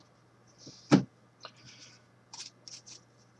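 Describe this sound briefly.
Trading cards being handled: faint scratching and rustling.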